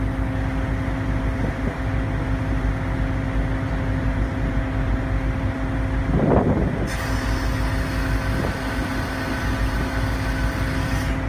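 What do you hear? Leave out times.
Boat engine running with a steady low drone under wind and water noise.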